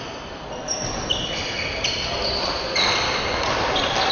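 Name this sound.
badminton rally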